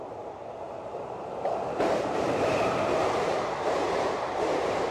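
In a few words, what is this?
train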